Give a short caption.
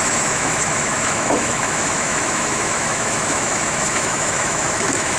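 An engine running steadily throughout.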